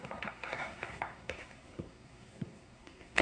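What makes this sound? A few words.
plastic packaging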